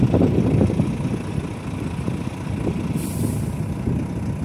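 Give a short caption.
Diesel engine of a semi-truck tractor unit idling close by.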